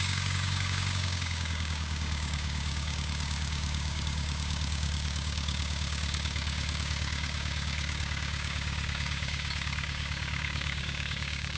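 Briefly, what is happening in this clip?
Cessna 150F's Continental O-200 four-cylinder engine and propeller running at low taxi power.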